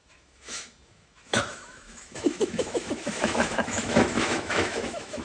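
A puppy making a quick run of short, faint grunts and whimpers that begins about two and a half seconds in, after a near-silent start and a single click.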